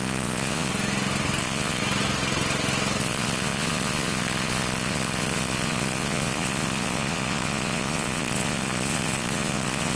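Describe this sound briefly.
Air compressor running steadily, its motor hum under the continuous hiss of a gravity-feed spray gun spraying clear coat.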